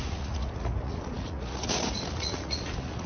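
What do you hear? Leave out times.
Rustling and brushing of a padded jacket and rose stems right against the microphone as a person reaches into a rose bush, with a few soft knocks.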